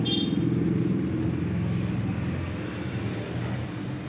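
A steady low mechanical hum, like an engine running, with a brief high chirp about a third of a second in.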